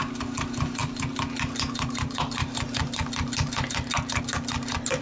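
A fork whisking an egg-and-cream mixture in a glass measuring cup: rapid, even clinks of metal on glass, about seven a second, over a steady low hum.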